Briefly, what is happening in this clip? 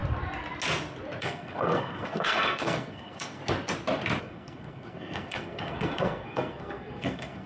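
Irregular plastic and metal clicks and knocks as the fuser unit of an HP LaserJet P1102 laser printer is worked back into the printer's chassis by hand.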